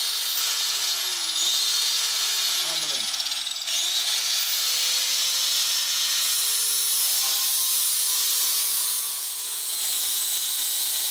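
Electric angle grinder running with a new abrasive disc, grinding old paint and rust off a steel plate. The motor's whine sags as the disc is pressed into the metal, and picks back up when the load eases about three and a half seconds in.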